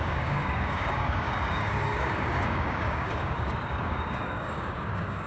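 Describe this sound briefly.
Freight train wagons rolling steadily along the track, a continuous even rolling noise of wheels on rails.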